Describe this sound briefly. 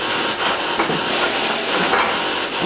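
Automated assembly and leak-test machine running: long stretches of air hissing, with many sharp clicks and clunks of moving tooling.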